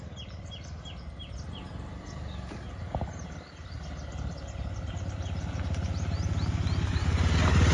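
Motorcycle engine running as the bike rides up close. Its low, even beat grows steadily louder and is loudest near the end. Small birds chirp repeatedly through the first half.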